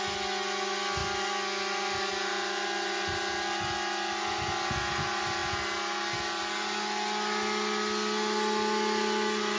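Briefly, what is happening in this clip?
DJI Mavic Mini quadcopter's propellers whining steadily in flight, several pitches at once that shift slightly as it manoeuvres, with scattered low thuds.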